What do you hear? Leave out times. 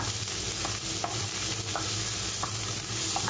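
Julienned carrots, onion and chili sizzling in oil in a frying pan while being stir-fried with a wooden spatula, which knocks and scrapes against the pan again and again at an uneven pace.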